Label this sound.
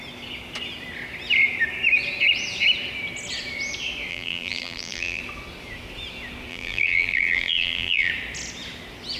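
bird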